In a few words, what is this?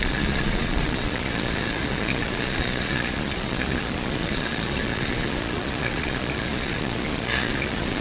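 water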